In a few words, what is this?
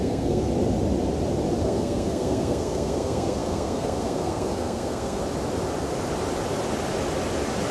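ocean waves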